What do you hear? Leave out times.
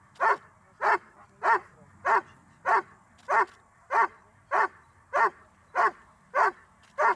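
Dog barking steadily at the helper in the blind, the hold-and-bark of IGP protection work, which signals that the dog has found and is holding the helper.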